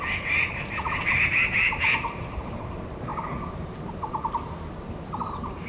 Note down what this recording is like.
Beside the pool, Bird cry, traffic sound, Many kinds of bird calls, Zoom H2n MS+XY